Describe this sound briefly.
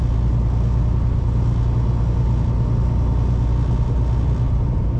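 Kenworth semi truck driving, its engine and road noise making a steady low drone with a faint whine above it.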